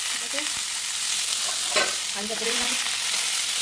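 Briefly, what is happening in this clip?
Sliced potatoes and green capsicum frying in hot oil in a kadai, a steady sizzle. A spatula scrapes and taps against the pan a few times as they are stirred.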